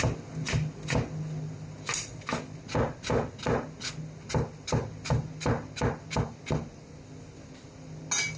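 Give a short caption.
Chef's knife chopping a crisp white root vegetable into matchsticks on a cutting board.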